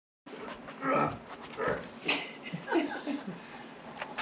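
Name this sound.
grunting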